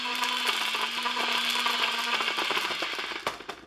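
NutriBullet blender running with a dry baseball in the cup, a steady motor hum under rapid rattling as the blades tear at the ball's leather cover and seams. It cuts out for an instant at the start, runs again, then winds down and stops near the end.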